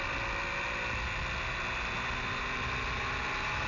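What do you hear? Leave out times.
Mondial SMX enduro motorcycle engine at road speed under heavy wind noise on the microphone.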